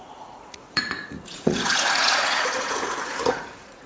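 Water pouring in a stream into a glass bowl of dry white chickpeas, filling it for soaking. The pour starts suddenly a little under two seconds in and fades out near the end.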